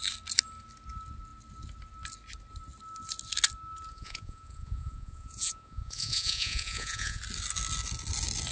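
Blue painter's tape being peeled off a painted metal bus roof from around fresh sealant, crackling and tearing in short pulls with scattered clicks. There is a longer, hissier pull from about five and a half to seven and a half seconds in.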